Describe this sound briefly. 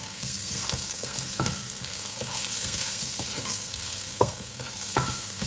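Garlic and curry powder sizzling in hot olive oil, stirred with a wooden spoon that knocks now and then on the pot.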